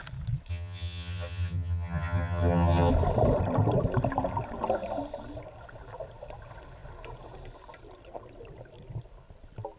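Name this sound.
scuba bubbles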